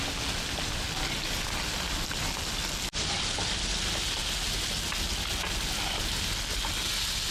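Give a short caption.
Whole masala-coated fish shallow-frying in oil in a wide metal pan, sizzling steadily, with faint clinks of metal utensils against the pan.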